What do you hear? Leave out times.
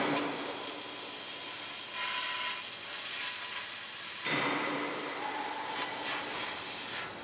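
Fiber laser tube cutting machine cutting steel channel: a steady hiss from the cutting head's gas jet and spraying sparks.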